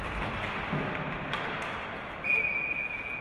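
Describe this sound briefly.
Hockey game sounds: a steady hiss of skates and rink noise with scattered stick and puck knocks.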